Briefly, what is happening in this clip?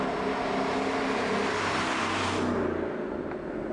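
2011 Ford Mustang GT's 5.0-litre V8, with a resonator delete and GT500 exhaust, driving past at about 40 mph and 3000 rpm.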